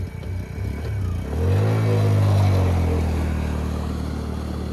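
Small commuter motorcycle engine putting unevenly at idle, then revved about one and a half seconds in as it pulls away through floodwater, water splashing around it; the engine note then falls slowly as it rides on.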